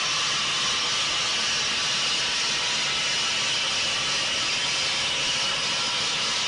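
Granite bridge saw's circular blade cutting through a row of granite blocks: a loud, steady grinding noise with no breaks.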